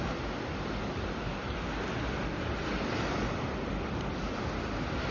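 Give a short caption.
Sea surf breaking on a sandy beach, a steady rush of waves, with wind on the microphone.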